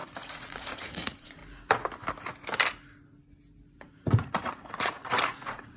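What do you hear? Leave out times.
Clear plastic blister tray of a model-airliner kit being handled and pulled out of its box.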